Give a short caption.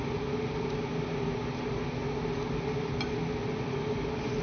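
Steady machine hum with a fixed low tone, with a few faint clinks of a utensil against a ceramic bowl.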